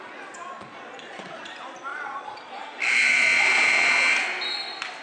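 Gymnasium scoreboard buzzer sounding once, a steady loud horn tone lasting a little over a second, about three seconds in, as the game clock runs out at the end of the period. Crowd chatter and a basketball bouncing go on around it.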